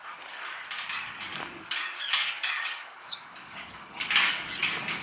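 A golden retriever puppy and two sheepdogs scuffling at a wrought-iron gate: irregular rattles, scrapes and clicks of paws and teeth on the steel bars, with a couple of brief high squeaks.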